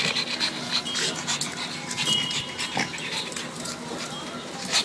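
A small dog panting faintly in quick, short breaths, with one brief louder noise a little before the end.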